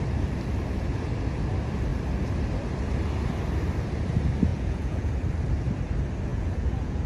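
Steady rushing of Niagara Falls and its rapids, heaviest in the low end, mixed with wind buffeting the microphone.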